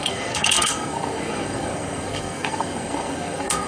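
Metal corkscrew being twisted into a wine bottle's cork: a few sharp metallic clicks and scrapes in the first second, then only occasional small ticks.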